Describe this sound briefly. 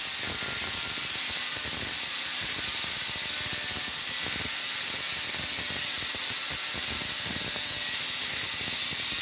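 Electric angle grinder with a thin abrasive cut-off disc cutting through a steel bar, a steady loud grinding whine.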